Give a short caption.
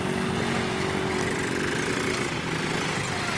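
Several ATV (quad) engines and a small dirt bike's engine running together as they ride around a dirt track. It is a steady engine drone whose pitch rises and falls a little as the riders throttle on and off.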